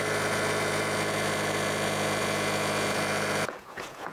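12-volt electric air pump running steadily with an even hum, inflating the boat's stiff drop-stitch floor through its hose, then switched off abruptly about three and a half seconds in. A few faint clicks and knocks follow.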